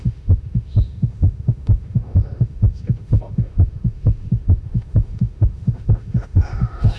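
A steady, fast, heartbeat-like low thumping in the soundtrack, about four thumps a second, with faint snatches of voice; a voice comes in near the end.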